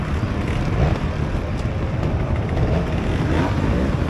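Steady outdoor din of a motorcycle trials event: trial bike engines running in the background under a low wind rumble on the microphone, with faint spectator chatter.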